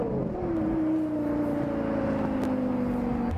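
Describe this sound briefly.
Performance car's exhaust under acceleration.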